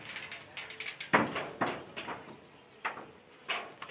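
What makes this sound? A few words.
metal roof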